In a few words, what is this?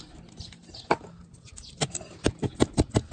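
brick tapping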